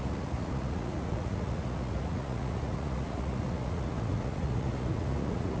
Ascolto il tuo cuore, città. I listen to your heart, city. Several chapters **SCROLL DOWN FOR ALL RECORDINGS** - High summer stille round midnight in the time of COVID19 Soundscape
"High summer stille round midnight in the time of COVID19" Soundscape
Chapter CLXXIX of Ascolto il tuo cuore, città. I listen to your heart, city
Sunday, August 24th 2021; more then one year and four months after emergency disposition (March 10th 2020) due to the epidemic of COVID19.
Start at 00:11 a.m. end at 00:58 p.m. duration of recording 47'00''.